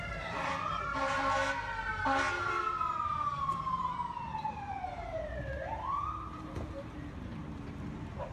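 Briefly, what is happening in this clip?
Fire engine sirens wailing, their pitch rising and falling and overlapping.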